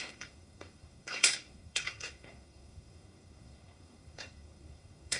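Chrome bongo tuning wrench clinking against the drum's lug nuts and tension hooks as the lugs are tightened to tension a newly mounted bongo head: a series of sharp metal clinks, the loudest about one and a half seconds in.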